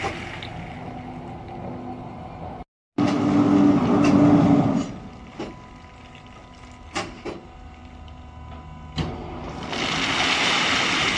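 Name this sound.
crane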